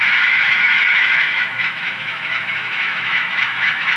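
Model train running: an Atlas RS-3 locomotive with an ESU LokSound decoder hauling a long string of freight cars, giving a steady, wavering hissing whir with rattle from the rolling cars. The noise is the decoder's back-EMF motor control rather than the motor itself.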